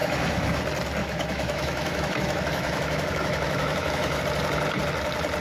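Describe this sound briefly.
Brother Pacesetter ZZ2-B702F sewing machine running steadily, stitching a decorative pattern stitch through denim.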